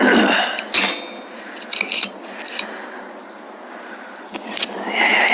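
Air rifle shot, a sharp crack about half a second in, followed by several light mechanical clicks of the action being worked. Another single click comes near the end, along with a short noisy rustle.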